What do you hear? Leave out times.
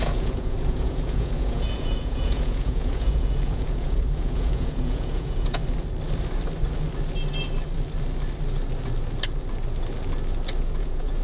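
Car driving on a wet road, heard from inside the cabin: a steady low engine and tyre rumble with the hiss of the wet surface.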